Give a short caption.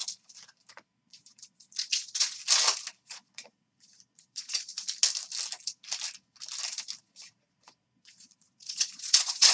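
Foil trading-card pack wrappers being torn open and crinkled, one pack after another.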